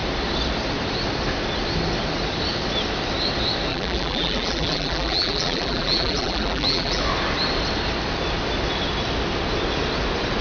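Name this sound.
birds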